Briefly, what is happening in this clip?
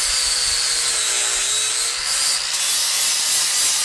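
DeWalt angle grinder with an abrasive disc grinding down a weld on a steel chrome bumper, running continuously. The grinding sound dips briefly a few times as the disc eases off the metal.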